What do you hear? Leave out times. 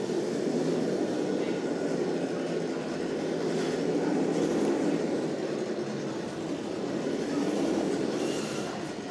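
Scale RC crawler truck driving slowly over a bridge of wooden slats: a steady rumbling clatter of tyres on the slats, with a faint whine from its motor and gears, swelling and fading slowly.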